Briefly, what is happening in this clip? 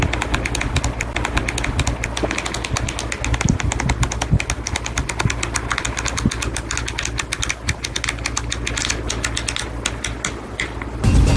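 Paper pages of a flipbook being thumbed through, each page snapping off the thumb in a fast, dense run of light clicks.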